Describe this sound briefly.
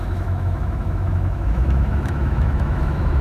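A 2015 Chevy Silverado 3500's 6.6 L Duramax V8 turbodiesel, heard from inside the cab, revs up and grows steadily louder as the truck pulls away. It is held in first gear and does not upshift, because the transfer case speed sensor is unplugged.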